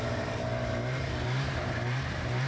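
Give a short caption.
Snowmobile engine running, heard from on board, its pitch rising and falling as the throttle is worked and eased off.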